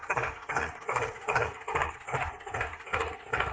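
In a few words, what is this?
tractor engine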